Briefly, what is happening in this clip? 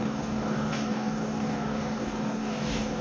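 Steady low electrical hum and hiss of the recording setup.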